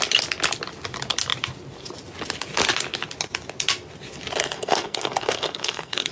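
Plastic coin packaging crinkling, with small irregular clicks and taps, as coins are handled with gloved hands.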